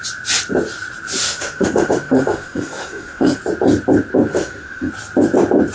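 Marker pen writing on a whiteboard: a quick, irregular series of short, faint strokes as letters and symbols are drawn.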